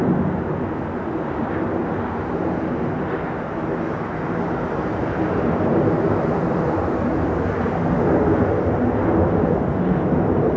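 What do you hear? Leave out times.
Airbus A330's twin jet engines climbing out after takeoff.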